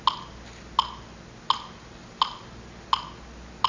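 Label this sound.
clicking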